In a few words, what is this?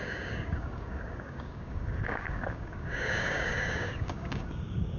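breathing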